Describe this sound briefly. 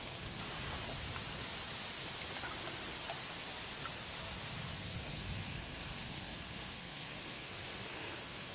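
Crickets chirping in a steady, high-pitched night chorus, faint and unbroken.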